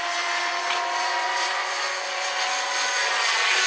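Radio-controlled scale Airwolf helicopter in flight overhead: a steady whine from its motor and rotors, growing a little louder near the end.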